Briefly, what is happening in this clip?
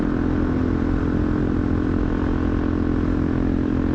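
KTM 690 Duke single-cylinder engine through an Akrapovic exhaust, ridden hard, its pitch climbing again and again as it accelerates through the gears.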